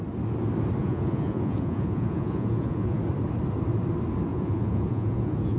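Steady drone of airliner engines and airflow heard inside the passenger cabin in flight, a deep, even rumble.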